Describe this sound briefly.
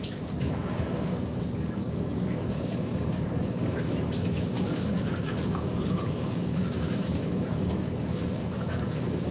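Shower running behind a closed curtain: a steady spray of water.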